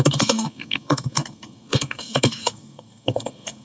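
Typing on a computer keyboard: irregular bursts of key clicks broken by short pauses.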